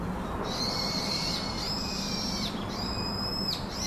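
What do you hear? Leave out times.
A bird calling.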